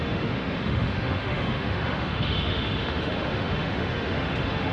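Steady rumble of vehicle traffic and engines in a jeepney terminal, with no clear individual events.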